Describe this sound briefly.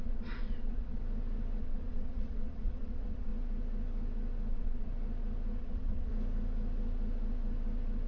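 Route bus running, heard from inside the cabin at the front: a steady low engine and road rumble with a constant hum.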